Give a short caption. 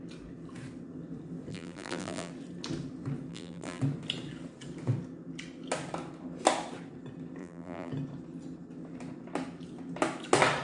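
A person eating with her fingers close to the microphone.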